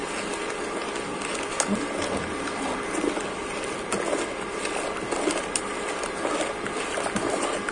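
A slotted spatula stirring milk in a metal pot, with scattered light clicks and scrapes of the spatula against the pot over a steady background hiss, as sugar is stirred into the hot milk to dissolve.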